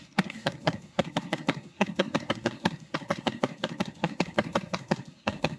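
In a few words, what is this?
rifle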